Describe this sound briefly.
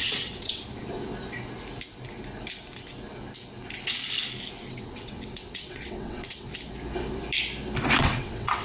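Plastic toy pellet guns being handled: scattered clicks, rattles and knocks of plastic parts being worked and guns being set down on a table.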